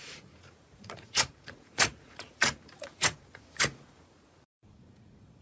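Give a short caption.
Hands kneading and pressing slime. First comes a dense crackling squish.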